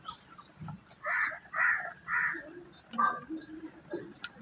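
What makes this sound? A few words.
crow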